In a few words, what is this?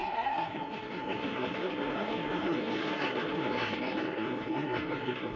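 train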